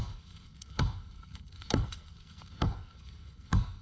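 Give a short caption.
Wood being chopped or struck on a log.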